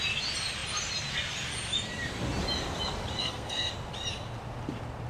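A large flock of birds calling all at once, a dense chatter of short chirps that thins out near the end. A low steady rumble runs underneath.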